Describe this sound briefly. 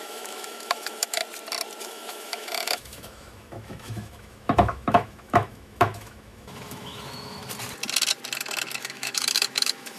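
Hands working a glued-up lamination of 2x4 boards in pipe clamps: light clicks and taps.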